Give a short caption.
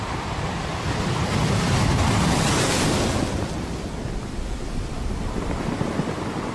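Ocean surf washing onto a sandy beach: a steady rush of waves.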